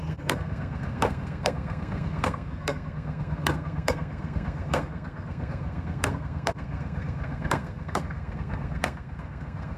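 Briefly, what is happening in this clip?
Steady drone of a forge air blower driving a charcoal fire.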